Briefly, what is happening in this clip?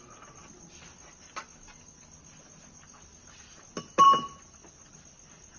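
Crickets chirring steadily in the background while steel dishes and spoons clink on the floor.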